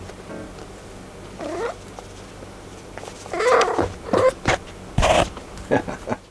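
Domestic cats meowing: a short, gliding meow about two seconds in and a stronger one about three and a half seconds in. They are followed by a run of sharp knocks and thumps, the loudest about five seconds in, as a cat jumps down off a cushioned perch.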